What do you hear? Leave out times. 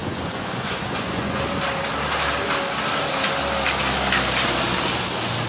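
Steady rain on a wet cobbled street, with a Ford Transit van driving past close by.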